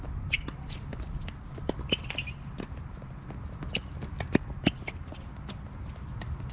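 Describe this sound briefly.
Tennis rally on a hard court: sharp pops of racket strings striking the ball, ball bounces and players' shoes scuffing on the court.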